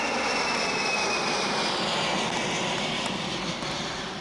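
Boeing 747-200's four turbofan engines at takeoff thrust as it climbs away: a steady jet roar carrying a high whine that slowly falls in pitch, the whole sound easing off from about three and a half seconds in.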